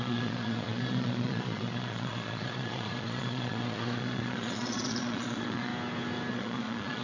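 A steady mechanical hum of constant pitch and level, from an unseen motor or machine. A brief faint high chirp comes about four and a half seconds in.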